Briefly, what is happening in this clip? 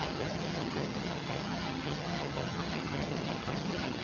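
Multihead weigher and vertical form-fill-seal bagging machine running in production, a steady mechanical clatter with a regular beat, growing louder in steps.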